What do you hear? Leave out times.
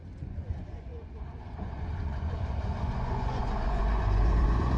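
Diesel bus engines pulling away and accelerating past, each engine note rising as it gathers speed.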